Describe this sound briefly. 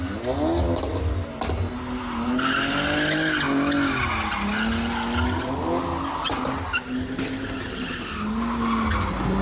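Cars drifting: engines revving up and falling back again and again, with tyre squeal over them.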